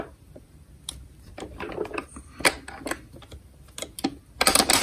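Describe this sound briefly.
Irregular metallic clicks and clinks of a Mitsubishi DCT470 dual-clutch transmission's steel gears, shift forks and locating pin being pushed down and worked into place by hand. The clicks come in scattered clusters.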